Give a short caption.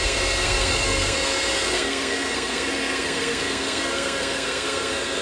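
Steady whirring of a CNC milling machine.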